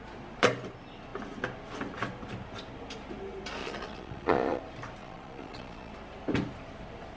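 Plastic clunks and clicks of a blender jar being handled: the blade base is fitted onto the jar and the jar is set down onto the motor base. There are about a dozen sharp knocks, the loudest about half a second in and another strong one near the middle; the motor is not running.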